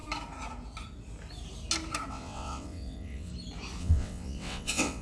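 A metal spoon clinking and scraping against a measuring jug and a metal muffin tin as egg mixture is spooned into the cups: a few light clicks, a low thump about three and a half seconds in, and sharper clinks near the end.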